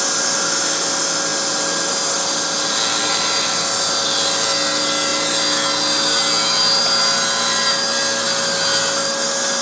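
Festool CSC SYS 50 cordless table saw running steadily with its dust extractor, ripping a scrap plywood board along the fence.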